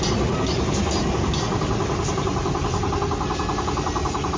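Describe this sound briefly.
Air compressor running steadily with a continuous mechanical hum, powering a paint spray gun that hisses as it sprays.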